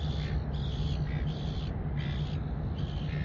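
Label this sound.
bird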